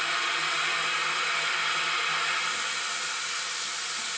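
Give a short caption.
Loud steady hiss of steam venting from a small steam locomotive standing alongside.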